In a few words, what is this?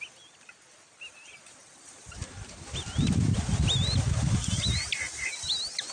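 bird chirps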